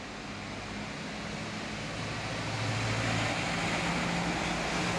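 Tow truck with a loading crane driving past close by: its engine and tyre noise grow louder as it approaches, loudest from about three seconds in.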